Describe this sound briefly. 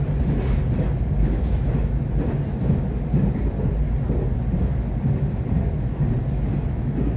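Cabin of a JNR-built express-type electric train running at speed: a steady low rumble of wheels on rail and running gear.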